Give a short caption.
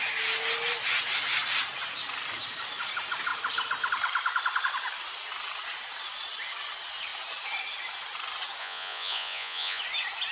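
Insects and birds: a steady high-pitched insect chirring.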